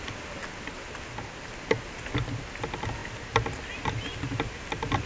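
Irregular knocks and rubbing from the handheld camera being moved and carried, starting about two seconds in, over a faint steady outdoor background.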